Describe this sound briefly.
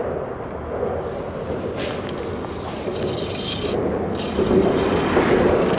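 Wind rumbling on the microphone over water lapping at a boat's hull.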